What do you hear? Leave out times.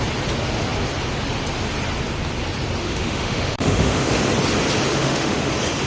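Steady rush of sea and wind heard from a ship under way.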